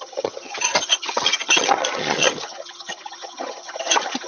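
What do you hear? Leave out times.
Water running and splashing, with irregular clatters and knocks and a faint steady hum underneath.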